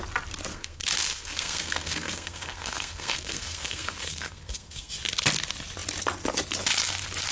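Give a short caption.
Soft, crispy freshie chalk blocks crushed and crumbled between bare hands in a bowl of powder. The crunches are irregular.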